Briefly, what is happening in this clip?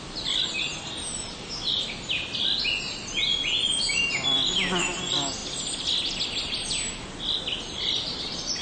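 Many small birds chirping and singing at once, a dense birdsong chorus of quick high notes that rises and falls throughout.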